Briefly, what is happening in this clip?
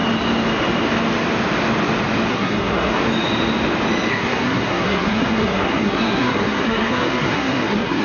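New York City subway E train pulling into an underground station and slowing to a stop.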